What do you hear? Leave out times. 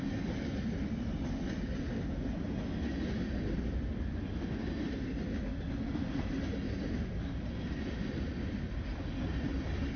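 Norfolk Southern manifest freight train rolling past.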